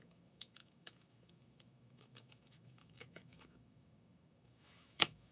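Trading cards being handled and sorted by hand: faint scattered clicks and rustles of card stock and plastic, with one sharper click a little after four and a half seconds in.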